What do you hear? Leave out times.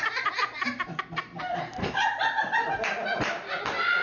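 Several people laughing hard together, high-pitched laughter overlapping throughout.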